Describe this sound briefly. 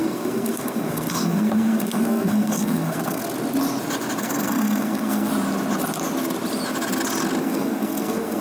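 Stabilo point 88 fineliner pen scratching faintly on sketchbook paper, with many short, quick strokes as the sails are hatched in.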